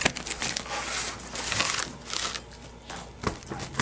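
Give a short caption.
Close-up eating sounds: pizza being chewed and its crust crunched, a dense run of crisp clicks and crackles, while a wheel cutter is worked through a pepperoni pizza.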